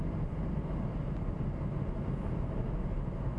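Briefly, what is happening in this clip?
Alfa Romeo Giulietta QV driving at about 240 km/h, heard inside the cabin: a steady rush of wind and tyre noise under the hum of its 1750 turbocharged four-cylinder.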